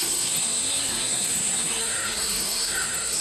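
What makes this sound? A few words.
cicada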